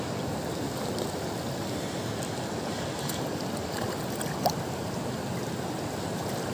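Steady rush of river water flowing over a rocky riffle, with one brief rising chirp a little under four and a half seconds in.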